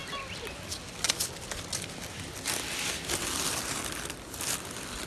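A black cat gives one short, high meow at the start. Then come scattered rustling and brushing noises close by as it is petted.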